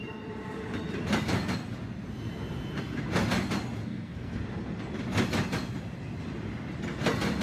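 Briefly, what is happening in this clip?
Empty double-stack intermodal well cars of a Union Pacific freight train rolling past.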